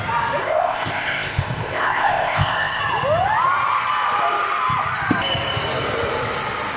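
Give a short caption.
Indoor volleyball rally in a gym hall: the ball is struck several times while players call out and shoes squeak on the court floor, all echoing in the large hall.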